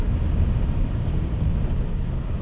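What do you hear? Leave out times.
Vehicle cruising at highway speed: steady low rumble of engine and tyre noise.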